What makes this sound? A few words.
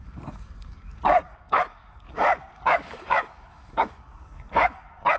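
dog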